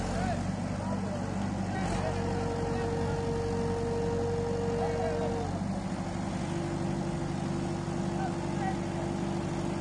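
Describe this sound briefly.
Diesel tractor engine idling.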